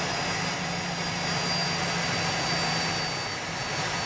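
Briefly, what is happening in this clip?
Turbine engine of a 3.4 m radio-controlled EC135 model helicopter running on the ground, a steady loud rush with a high whine.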